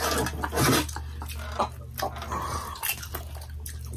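Close-up eating sounds: chewing with scattered small crunches and wet clicks, a few of them louder, the loudest about a second in.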